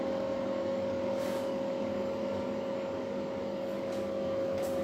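Steady hum with one constant mid-pitched tone over a soft background hiss, with a few faint light ticks.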